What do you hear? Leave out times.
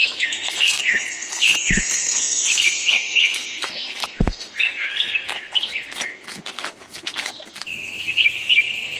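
Birds chirping and singing: many short, high calls, several of them quick falling notes, repeating throughout, with a few soft knocks in between.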